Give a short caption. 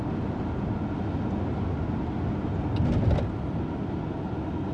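Steady road and engine noise of a moving vehicle, heard from inside the cabin.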